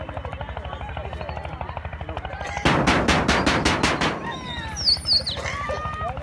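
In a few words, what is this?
bangs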